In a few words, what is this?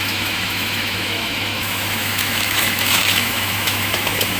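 boiling broth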